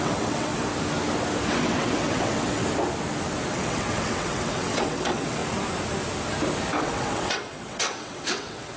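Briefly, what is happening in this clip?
Steady hiss throughout.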